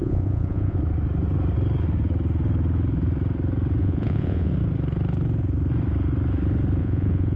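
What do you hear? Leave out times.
ATV engine running hard at race pace. Its pitch steps up and down with throttle and gear changes.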